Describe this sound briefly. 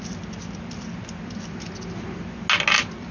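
Scattered small metallic clicks and taps from tools and parts of a Miwa VM88 cam lock being handled as the lock is taken apart. The clicks come irregularly.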